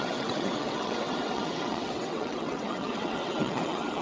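Steady, even hubbub of a very large crowd of pilgrims, with no single voice standing out.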